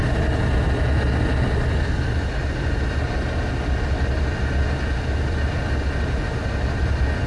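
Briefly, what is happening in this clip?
Gas furnace running with its burners firing: a steady low hum and rumble.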